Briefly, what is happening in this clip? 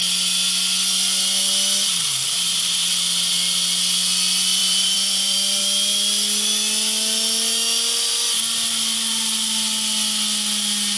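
BMW S1000XR inline-four engine through a MIVV Suono slip-on exhaust, accelerating through the gears: the pitch climbs and drops sharply at each of several upshifts.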